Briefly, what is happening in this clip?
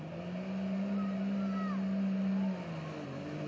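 Dodge Ram pickup's Cummins diesel straight-six pulling a sled under full throttle.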